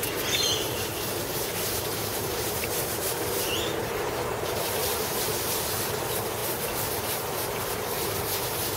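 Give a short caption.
Soft rubbing of a cloth spreading engineer's blue over a surface plate, faint over a steady low hum and hiss.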